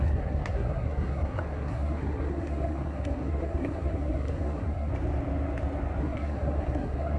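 Steady low rumble of distant road traffic, with a faint hum and a few faint ticks.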